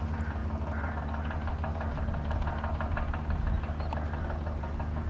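New Holland tractor's diesel engine running steadily under load, pulling a Kverneland reversible plough through the soil, with a light rattling over it.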